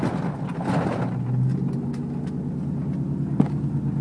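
Pickup truck being driven, heard from inside the cab: a steady engine hum and tyre noise, with a swell of road noise about a second in. A sharp single knock comes near the end.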